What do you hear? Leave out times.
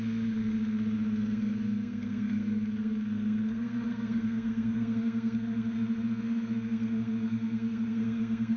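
Quadcopter's electric motors and propellers humming steadily in flight, picked up by the camera riding on the craft.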